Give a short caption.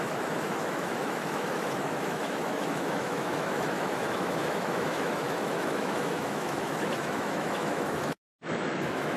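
Heavy tropical downpour, a loud steady hiss of rain pouring onto the road and pavement.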